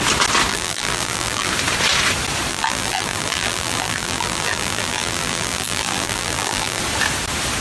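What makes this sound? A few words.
craft foil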